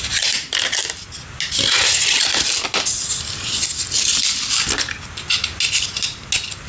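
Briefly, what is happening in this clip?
Paper protective wrap being peeled and torn off an Apple USB-C power adapter: irregular crinkling and tearing rustles.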